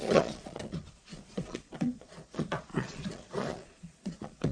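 Soft, irregular handling knocks and rubs as a rubber band is stretched over a ski binding's brake to hold it up and out of the way.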